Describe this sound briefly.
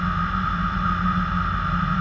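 Off-road race vehicle's engine idling steadily, heard from inside the cockpit over a constant high whine.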